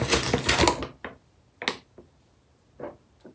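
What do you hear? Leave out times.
Handling noises of small makeup containers.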